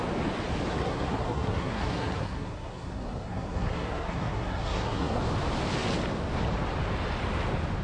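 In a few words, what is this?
ocean waves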